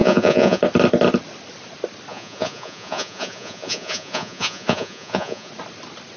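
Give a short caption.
A utensil stirring and scraping thick, foamy shaving-cream slime in a ceramic bowl as activator is mixed in, with quick clicks and taps against the bowl.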